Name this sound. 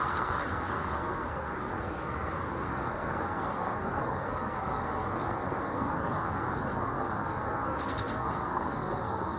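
sparrow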